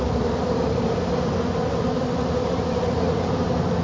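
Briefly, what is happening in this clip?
A honey bee swarm buzzing: the steady hum of many bees flying around the cluster.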